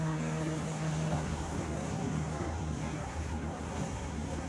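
A boat's engine drones steadily at one pitch, with wind buffeting the microphone and water rushing.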